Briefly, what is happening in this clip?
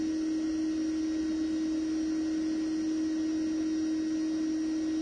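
Bee vacuum running steadily, one constant hum over a rush of air, as its hose sucks honey bees off the comb.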